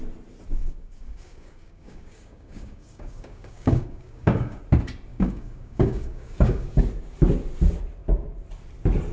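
Footsteps going down bare wooden stairs, about two steps a second, starting about three and a half seconds in. There are a couple of softer thumps near the start.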